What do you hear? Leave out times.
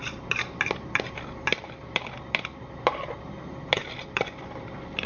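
Metal fork clinking against a ceramic bowl.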